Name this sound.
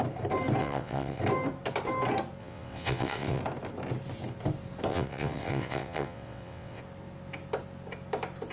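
embroidery hoop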